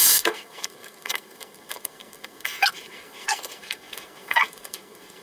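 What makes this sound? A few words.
drill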